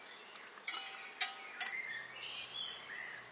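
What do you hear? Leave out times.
Wire whisk beating a milky drink mixture in an enamel pot.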